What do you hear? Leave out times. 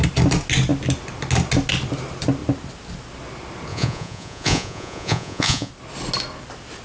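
Thin metal pick scraping and tapping at a rust-thinned steel AC condenser fan mounting bracket, with the bracket shifted in the hands.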